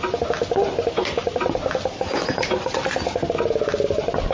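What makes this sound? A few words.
clicking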